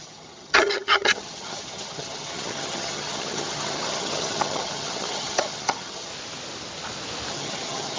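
A bee or fly buzzing close by for the first second and a half. Then a plastic spoon scrapes and knocks against an aluminium pot and plastic containers as cooked rice is dished out, with a few sharp clicks over a steady hiss that cuts off shortly before the end.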